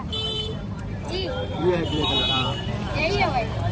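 Busy street-market noise: people talking close by over a low, steady traffic rumble. Two short vehicle-horn toots sound, one near the start and one about halfway through.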